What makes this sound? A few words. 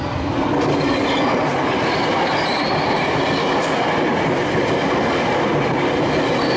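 train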